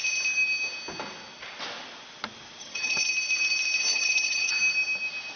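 A small metal bell struck twice, once at the start and again about two and a half seconds in; each stroke rings with a cluster of high tones for about two seconds before fading.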